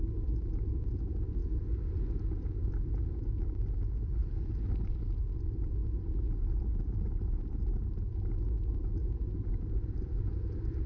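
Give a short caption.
Steady low wind noise buffeting the microphone of a bike-mounted camera while cycling along a street, with traffic noise.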